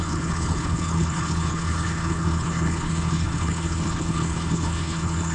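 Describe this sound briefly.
Farm tractor engine running at a steady speed under load while pulling a row cultivator through a bean field, heard from the tractor seat.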